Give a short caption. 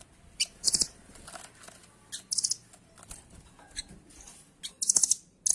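Caged rambatan doraemon songbird calling with short, sharp high chirps scattered throughout.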